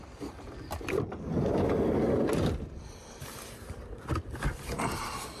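Toyota Sienna minivan's sliding side door being opened: a latch click about a second in, then the door rolling open for about a second and a half, followed by a few softer clicks and handling sounds.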